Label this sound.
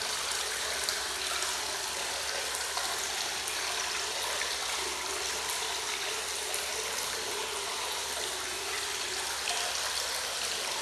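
water spout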